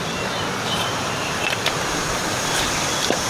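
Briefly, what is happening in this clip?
Boiled palm sugar syrup trickling through a plastic strainer into a large pot of boiled cassava and sweet potato, with light clicks of utensils against the pot.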